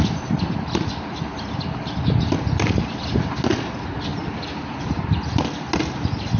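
Boxing gloves striking focus mitts: about eight sharp slaps at irregular intervals, some single and some in quick pairs.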